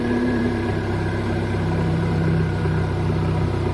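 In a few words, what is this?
car engine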